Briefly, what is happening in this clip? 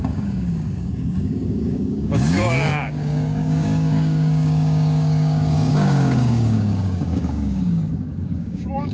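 Car engine revved hard over and over.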